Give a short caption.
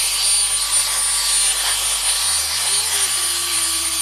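Leaf blower running steadily, a loud rushing blast of air with a thin high whine, blowing water out of a car's honeycomb front grille.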